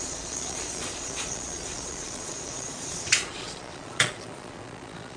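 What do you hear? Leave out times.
Handheld butane torch hissing as its flame is played over freshly poured epoxy resin to pop surface bubbles.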